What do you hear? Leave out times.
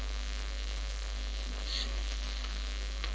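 Steady electrical mains hum, a low buzz with a ladder of overtones, carried on the recording.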